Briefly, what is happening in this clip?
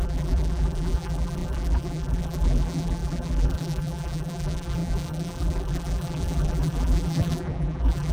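Cadillac ATS-V's twin-turbo V6 heard from inside the cabin, exhaust muffler valves closed.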